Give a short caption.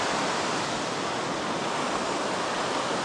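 Ocean surf breaking and washing up on a sandy beach, a steady even rush.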